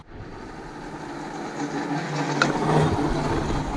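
Ski field rope tow machinery running: a steady mechanical hum that grows louder, with a couple of sharp knocks near the middle.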